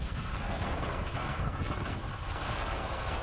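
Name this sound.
skiing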